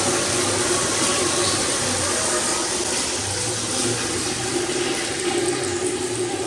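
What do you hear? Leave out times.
Steady whirring of a bicycle spinning on a home trainer that drives a pedal-powered generator, with the machines it powers running, and water pouring from a tilted kettle into a bucket.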